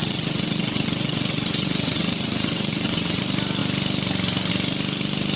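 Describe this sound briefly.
Engine of a narrow river longboat running steadily under way.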